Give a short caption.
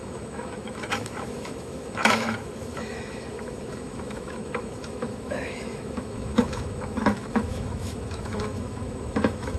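Honeybee swarm buzzing as a steady hum.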